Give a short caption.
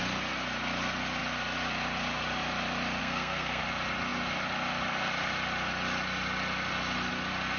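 Small engine of a mini tractor running steadily under load as it tries to drag itself and a trailer out of mud.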